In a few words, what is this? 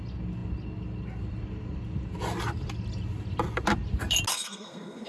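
drip tray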